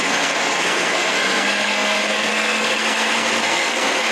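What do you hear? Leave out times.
High-speed blender motor running loudly on a thick mix of pine nuts, garlic and a little water.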